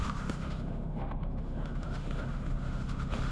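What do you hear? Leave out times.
Footsteps on a wet dirt path in the rain, with a steady low rumble of machinery and traffic and rain noise on the microphone.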